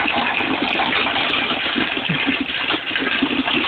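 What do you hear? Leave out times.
Hot water gushing in a steady stream from the outlet spout of a wood-fired drum water heater and splashing onto the ground, pushed out as fresh water is poured into the top.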